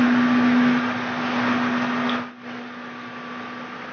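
KiHa 25 diesel railcar standing at the platform with its engine idling: a steady low hum under a rushing noise. About two and a half seconds in, the noise drops away and the hum goes on more quietly.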